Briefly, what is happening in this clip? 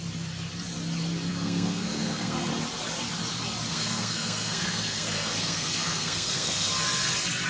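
An engine droning steadily.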